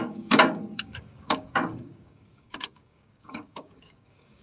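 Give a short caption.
Irregular metal clicks, clinks and knocks of a spanner and hose fittings as hydraulic hose fittings are worked and tightened on an excavator's hydraulic pump.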